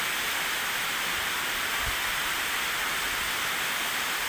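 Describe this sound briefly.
Yoro Falls, a tall single-drop waterfall, pouring steadily: a constant, even rush of falling water.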